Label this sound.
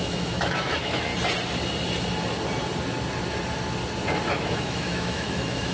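shop machinery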